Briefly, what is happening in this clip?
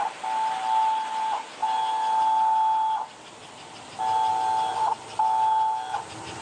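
1958 American Flyer 21129 toy steam locomotive's electric whistle sounding in a string of short and long blasts, a two-note tone.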